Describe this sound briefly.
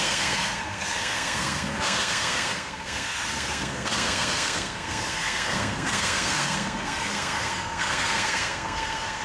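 Ivatt Class 2MT 2-6-2 tank steam locomotive pulling away under power.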